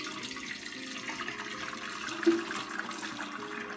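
Beef broth (yakhni) poured from a pot into a steel colander, a steady splashing pour of liquid as the broth is strained from the meat and whole spices. A short louder ping comes a little past halfway.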